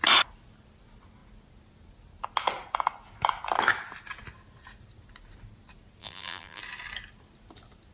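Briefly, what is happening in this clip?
Small plastic beads, sequins and charms rattling in plastic containers and being tipped out into a dish of slime, in several short bursts of clicking and clinking with quiet gaps between.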